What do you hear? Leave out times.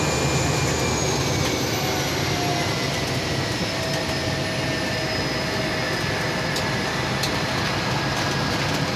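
Cabin noise from a Cessna 208 Caravan's single Pratt & Whitney PT6A turboprop engine running: a steady drone with a high turbine whine.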